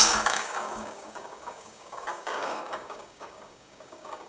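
Bengal kitten's paws and claws scrabbling and thumping on the surface of an empty bathtub as it tumbles after a ball. The scrabbling is loudest at the start and dies away, with a softer spell of scratching about two seconds in and faint ticks after.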